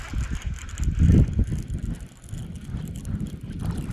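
Quantum Smoke S3 baitcasting reel being cranked, reeling in a hooked fish, under a heavy low rumble of wind on the microphone.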